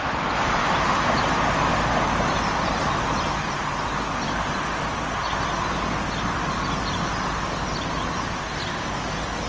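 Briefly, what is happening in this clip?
Road traffic passing through an intersection: car and bus engines and tyre noise.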